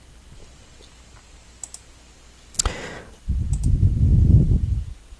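A few faint computer mouse clicks, a close pair near the end, as a file is picked in a file-open dialog. A soft low rumble runs for about a second and a half in the middle.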